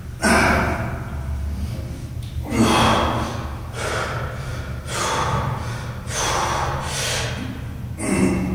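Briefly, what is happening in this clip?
A man breathing hard while doing rows on TRX suspension straps.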